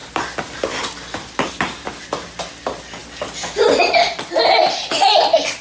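Loud laughter in short repeated bursts, starting about three and a half seconds in. Before it come scattered light taps.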